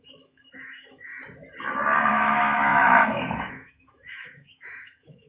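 A cow mooing once, a long call of about two seconds that starts about two seconds in. Before and after it comes a soft, even rhythm of short spurts, about two a second: milk squirting into a steel pail as the cow is hand-milked.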